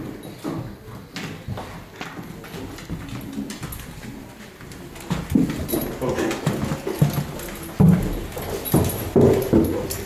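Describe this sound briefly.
Footsteps going up a wooden staircase.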